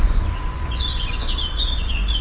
cologne, spichernstrasse, verkehr, mittags
stereofeldaufnahmen im mai 08 - mittags
project: klang raum garten/ sound in public spaces - outdoor nearfield recordings
8 May 2008, 22:02